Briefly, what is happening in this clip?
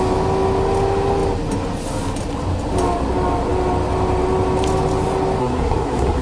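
Ikarus 415 city bus with a DAF LT 160 diesel engine and ZF 4HP 500 automatic gearbox under way.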